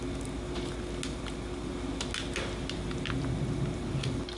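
An eating utensil digging into a freshly baked stuffed butternut squash: a scattering of light clicks and taps against the squash shell and dish over a faint steady hum.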